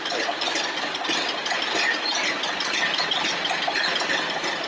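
1929 Ford Model A's four-cylinder flathead engine running just after it has been started.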